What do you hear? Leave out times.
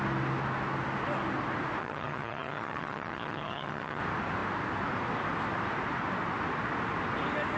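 Outdoor ambience of an amateur soccer match: a steady background roar with scattered distant shouts from players.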